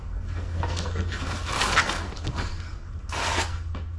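Slip solution sprayed under lifted paint protection film: a short hiss of spray a little over three seconds in, after the film crinkles and rustles as it is pulled back off the hood. A steady low hum runs underneath.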